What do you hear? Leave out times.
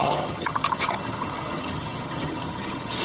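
Sheet-metal burner access door and burner assembly of a gas water heater being slid into the burner compartment and handled.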